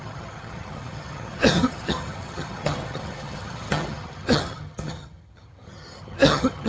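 A man coughing again and again in short fits, with the loudest coughs about one and a half seconds in and near the end.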